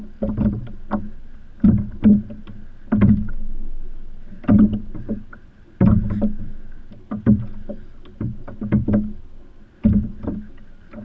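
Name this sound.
kayak hull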